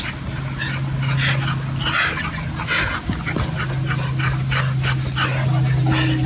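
Dog panting in quick, regular breaths, over a steady low hum.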